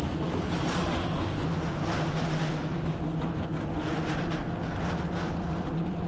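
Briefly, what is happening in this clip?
Wiegand bobkart sled rolling fast down its stainless-steel trough: a loud, steady rolling rumble with a constant low hum.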